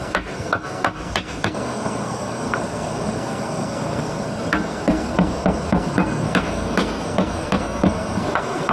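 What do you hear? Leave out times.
A hammer tapping wooden floor blocks down into a sand bed: a few single taps.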